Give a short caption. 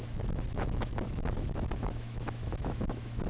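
50 HP Mercury CommandThrust outboard running steadily under way.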